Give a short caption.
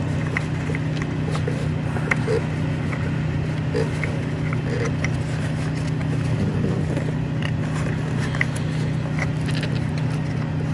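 A steady low hum, with light clicks and taps now and then as hands fit a camshaft position sensor into the engine.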